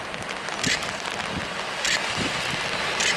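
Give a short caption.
EP07 electric locomotive running light and passing at speed.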